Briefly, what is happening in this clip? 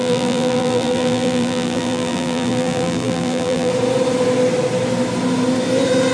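Custom-built quadcopter's propellers and electric motors humming steadily as it hovers low.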